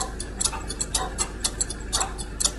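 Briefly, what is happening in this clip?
Mechanical pocket watch ticking.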